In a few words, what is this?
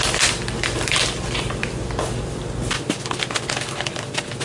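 crinkling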